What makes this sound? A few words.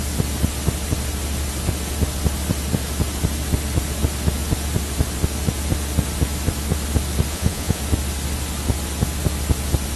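hum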